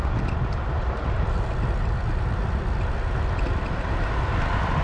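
Steady rushing rumble of a bicycle ride at speed, mostly wind on the microphone, with no rise or fall.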